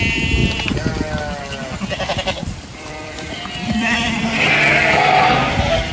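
Zwartbles sheep bleating again and again, several calls overlapping and growing louder from about three and a half seconds in, with low thuds underneath.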